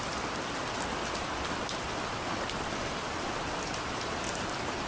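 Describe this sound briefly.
Steady rain falling, an even hiss sprinkled with many small drop ticks.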